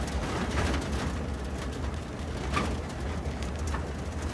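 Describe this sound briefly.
Steady low rumble of a car driving along a road, with a few faint knocks now and then.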